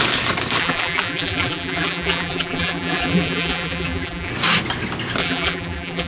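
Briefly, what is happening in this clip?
Hand spray bottle misting a terrarium: a string of short hissing squirts, with droplets pattering on the leaves and substrate.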